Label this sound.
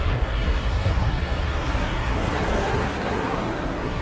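surf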